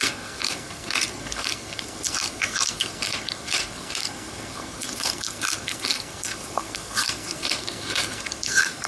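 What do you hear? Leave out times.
Close-up crunching and chewing of frozen passion fruit pulp pieces with their seeds.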